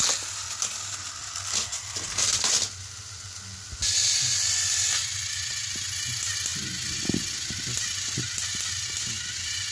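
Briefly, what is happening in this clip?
Small electric motors of battery-powered Thomas & Friends toy engines whirring steadily as they push against each other on plastic track.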